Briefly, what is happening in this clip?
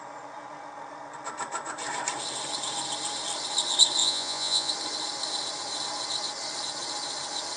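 Mini mill spindle running at about 440 rpm, with a reamer cutting into the bore of a model steam engine crank.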